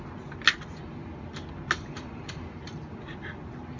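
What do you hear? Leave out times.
Sharp, scattered clicks and light knocks from a 9mm AR-15 being handled and turned over, its parts clicking against each other and against the hands, over a steady low hum.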